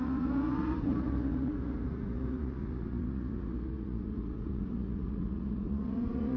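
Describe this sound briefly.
Suzuki GSX-R1000 sport bike's inline-four engine under way.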